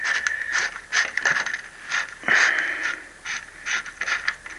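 Irregular metallic scrapes and clicks of a pinion puller being handled and fitted onto the crankshaft timing pinion of a Triumph T120R Bonneville engine, metal tool against gear and casing.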